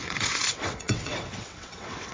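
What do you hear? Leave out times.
Slime pressed and kneaded by hand, popping and crackling.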